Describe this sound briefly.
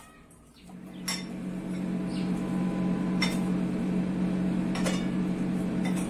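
Metal spoon clinking and scraping against a porcelain bowl of cinnamon sugar in many light, irregular taps.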